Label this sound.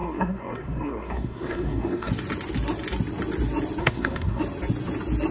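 steam engine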